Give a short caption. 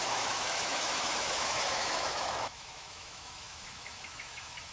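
Two Hornby O gauge clockwork 0-4-0 locomotives, a tank engine and a tender engine, running double-headed with a goods train on tinplate track. Their spring-driven clockwork motors whir and the wheels and wagons clatter on the rails, getting louder and softer as the train passes.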